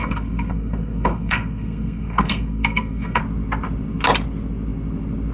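Small, sharp metal clicks and taps, about a dozen and unevenly spaced, from a hand tool prying at the little clip on the door pin of a 1974 VW Super Beetle's door. Two louder clicks come about one and a half seconds in and just past four seconds.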